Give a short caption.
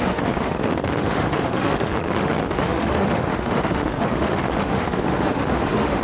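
Steady rush of wind on the microphone aboard a bass boat running across the water.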